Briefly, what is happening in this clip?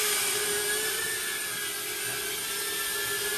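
Mirarobot S60 FPV Butterfly micro quadcopter's brushed motors and propellers whining as it hovers and flies, a steady high buzz that wavers slightly in pitch and swells gently in loudness as the throttle changes.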